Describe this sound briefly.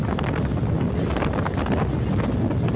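Loud, steady wind rush on the microphone of a phone held up on a moving motorcycle.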